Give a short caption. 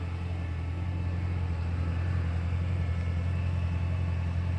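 The 2014 Camaro Z/28's 7.0-litre LS7 V8 idling steadily under the open hood.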